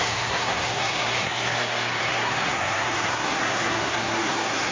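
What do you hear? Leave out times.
Ford TW-series tractor's six-cylinder diesel engine running flat out under heavy load as it drags a tractor-pulling sled, loud and steady throughout.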